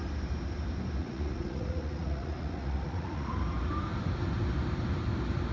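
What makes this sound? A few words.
electric locomotive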